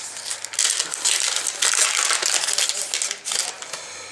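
Wrapper of a hockey trading-card pack being torn open and crinkled by hand. It is a rapid run of sharp crackles that starts about a second in and dies away just before the end.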